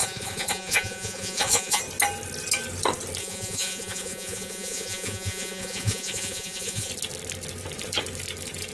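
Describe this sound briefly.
Chopsticks clinking repeatedly against a stainless steel bowl as beaten egg is scraped into a hot tamagoyaki pan.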